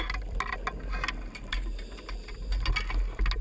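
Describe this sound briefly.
Underwater sound heard through a diving camera's housing.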